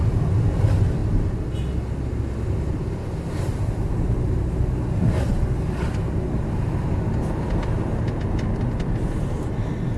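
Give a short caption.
Steady low rumble of road and engine noise inside a moving car's cabin.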